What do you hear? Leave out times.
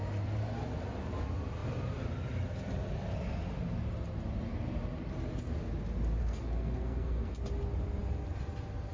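Deep, steady rumble of a motor vehicle's engine running close by.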